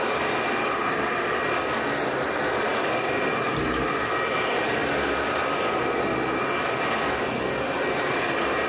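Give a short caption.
Dyson stick vacuum running steadily as it is pushed over rugs: a rushing hiss of air with a high motor whine.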